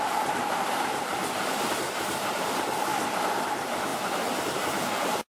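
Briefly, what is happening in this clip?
Keihan 13000 series electric commuter train running past at close range on curved track.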